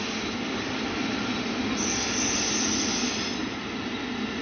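Container wagons of a freight train rolling away on the track: a steady rumble of wheels on rails, with a high hiss for about a second, about two seconds in.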